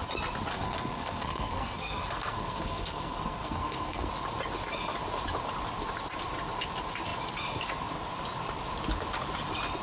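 Two European badgers eating peanuts from a plastic feeding tray: irregular crunching and clicking as they chew and root through the nuts.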